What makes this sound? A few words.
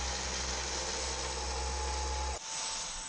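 vacuum cleaner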